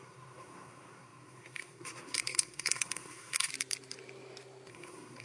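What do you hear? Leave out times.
A cluster of light clinks, clicks and scrapes of things being handled, over a steady hum.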